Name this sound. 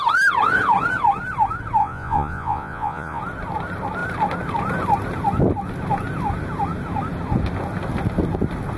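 siren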